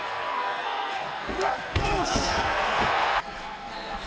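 Wrestling arena audio: shouting voices over crowd noise, with a sharp thud of a body hitting the ring mat about two seconds in, just after a smaller knock. The sound drops suddenly a little before the end.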